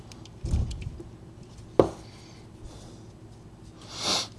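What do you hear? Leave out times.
Handling noises of lock-picking tools, a tension wrench and pick, being brought to a brass deadbolt cylinder clamped in a vise and set into its keyway: scattered light scrapes and metal clicks.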